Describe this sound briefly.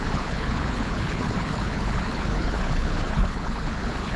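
An off-road 4x4's engine running under a loud, steady rushing noise.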